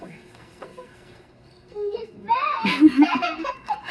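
A young child's high-pitched excited squealing, the voice sliding up and down in pitch, starting about halfway in.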